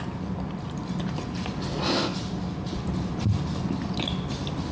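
Close-miked chewing and wet mouth clicks of a person eating braised oxtail. A short breathy rush comes about two seconds in, and a low thump at about three and a half seconds.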